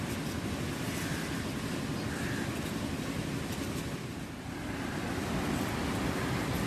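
Steady low rumbling noise, fairly loud, with no distinct cutting strokes standing out.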